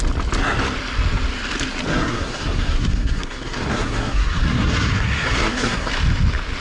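Mountain bike riding over slickrock: a heavy rumble of wind on the microphone and tyres on rock, which swells and fades, with scattered sharp clicks and rattles from the bike.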